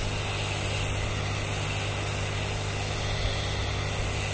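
Hot air rework gun blowing steadily onto the legs of the LG XD Engine chip on an LED TV mainboard, a constant rush of air with a low hum. It is reflowing the chip's solder, the chip being the usual culprit when the standby light blinks once and the set dies.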